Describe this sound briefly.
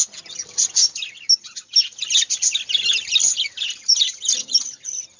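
Budgerigars chattering.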